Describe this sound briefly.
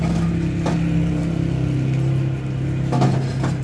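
An engine or motor running steadily with a low hum that swells and eases a few times. A few sharp metal knocks come from a stainless steel table being handled and set down.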